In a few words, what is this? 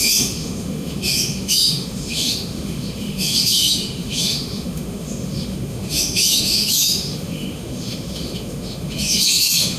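bird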